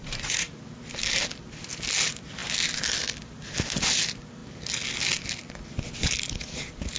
shaking can filled with oatmeal, grains, or other granules
Clean, dry recording of a roughly half-filled metal can (the ribbed kind used for most canned food - probably steel, tin, or a blend of the two) containing dry oatmeal being shaken. A variety of forces and speeds were used to create a diverse assortment of sounds. Originally recorded specifically for canned oatmeal sounds, but could easily work for shaken cans containing most kinds of tiny, dry granules such as rice, nuts, grains, etc. A metal can was used for the unique, metallic timbre it produces - a glass jar or plastic container would sound different.